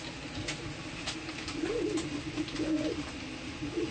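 3D printer's stepper motors running: a steady hum with short tones that sweep up and back down in pitch as the print head moves, about three times. A few light clicks and plastic rustles of a bag being handled.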